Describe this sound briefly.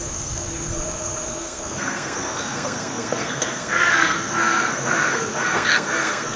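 Outdoor field ambience: a steady high insect drone with faint scattered bird chirps over a low steady hum.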